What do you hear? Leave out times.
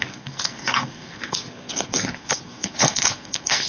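Thin clear plastic card sleeves crinkling in short, sharp rustles as trading cards are handled and slid into them.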